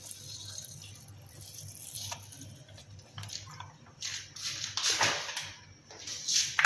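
Milk being poured into a plastic blender jar onto strawberries and ice cream, a faint splashing trickle that gives way to a few louder bursts of splashing in the second half.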